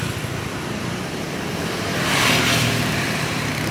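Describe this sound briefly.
Street traffic: a steady hum of motor vehicles running.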